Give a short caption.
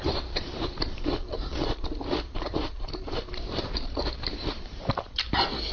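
A person biting and chewing raw yacón, a crisp, very watery root: steady wet crunching, with a few sharper crunches from fresh bites.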